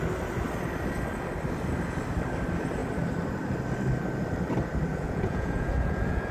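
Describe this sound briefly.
Steady city traffic noise with a low rumble, picked up while riding along the street.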